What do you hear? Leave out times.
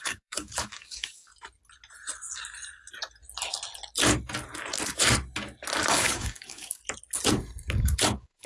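Hands stretching, squeezing and kneading a large mixed slime studded with small beads: irregular sharp crackles and pops in clusters.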